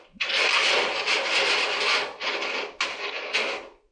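Scraping and rattling as a coiled clothes-dryer heating-element wire is pressed by hand into its round sheet-metal heater pan. It comes as several stretches of rubbing with a few sharp clicks.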